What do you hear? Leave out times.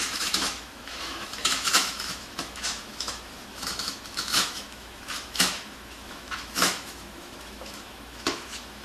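Jackabee puppies shifting and scratching about in a cardboard box lined with a burlap sack: irregular light knocks, scrapes and rustles.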